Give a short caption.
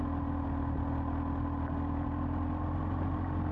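Kawasaki Z H2's supercharged 998 cc inline-four running steadily at low, near-constant revs.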